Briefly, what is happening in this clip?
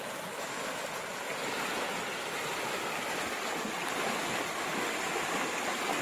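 Creek water rushing over rocks.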